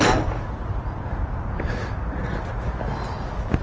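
A single sharp swish about a quarter second in, then faint steady background hiss with a soft click near the end.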